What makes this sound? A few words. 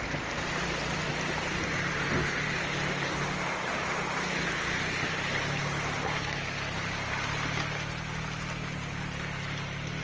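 rushing water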